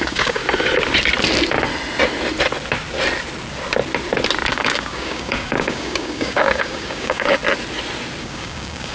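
Scattered light clicks and taps, several in quick clusters, from hands handling the plastic interior trim and console of a C6 Corvette.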